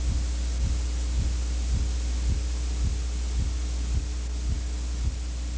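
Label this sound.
electrical hum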